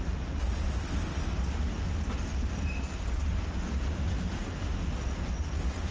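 Freight train of covered grain hopper wagons rolling past, a steady rumble of wheels on rails.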